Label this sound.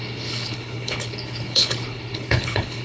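bench vise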